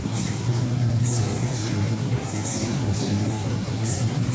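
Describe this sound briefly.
Corrugated-board production line running.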